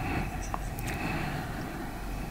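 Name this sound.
breath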